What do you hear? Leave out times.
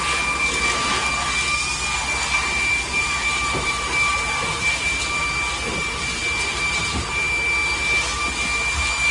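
Vacuum cleaner running steadily, its motor giving a constant high whine over a rushing hiss.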